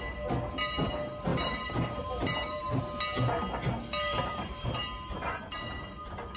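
Locomotive bell ringing steadily, about two strokes a second, over the low rumble and hiss of a train; it grows a little quieter near the end.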